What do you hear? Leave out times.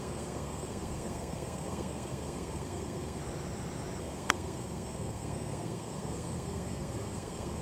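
Steady high-pitched trilling of an insect chorus, even and unbroken, over a low steady background rumble.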